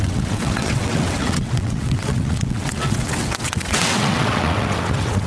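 A small-calibre mortar firing a single round amid steady, rough wind noise on the microphone.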